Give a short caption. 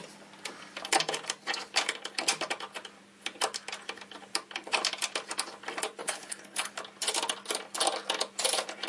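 Metal clicking and tapping from fitting new copper brake pipes into their clips under a Mercedes 180 Ponton and working a wrench on a brake-line union.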